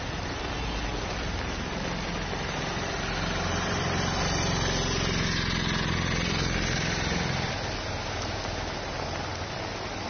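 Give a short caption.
Heavy rain falling steadily on a wet street, with motor vehicles passing on the wet road several times.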